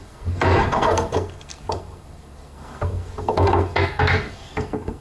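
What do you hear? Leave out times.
Small hardware being handled on a canoe gunwale: scattered clicks, knocks and rustling of parts and tools.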